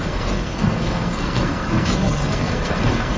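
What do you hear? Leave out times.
Street bustle on a wet pedestrian street: indistinct voices of passers-by and footsteps.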